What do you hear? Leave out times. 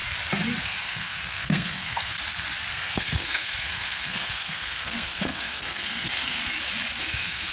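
Thin-sliced beef and green vegetable strips sizzling steadily on a hot steel griddle, with scattered sharp clicks of metal tongs against the griddle as the meat is turned.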